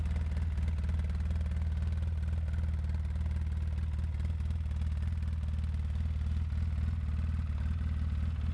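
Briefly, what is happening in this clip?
A 2005 Polaris Sportsman 800's twin-cylinder engine.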